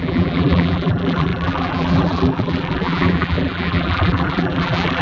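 Jet engines of a Boeing 777 freighter during takeoff: a steady rushing noise, with a higher hiss that grows stronger from a second or two in.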